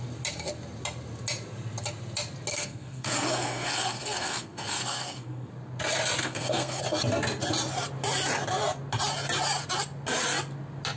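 A metal spoon clinking against a stainless steel frying pan several times, then stirring and scraping through grated onion in melted butter as it starts to sauté, in stretches that stop and start.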